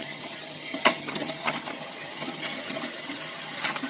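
HP LaserJet Pro M132 scanner's scan-head carriage travelling across the bed under a motor taken from a donor unit: a steady whirr with scattered clicks, one louder about a second in. The bar runs properly, without the crackling and buzzing of the original fault.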